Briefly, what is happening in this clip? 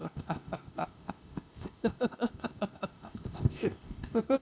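Laughter.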